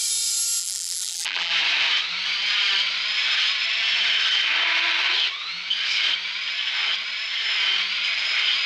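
Dremel 4000 rotary tool driving a flex-shaft handpiece, its carving burr grinding into wood. The motor whine dips in pitch and recovers several times as the burr bites and is eased off.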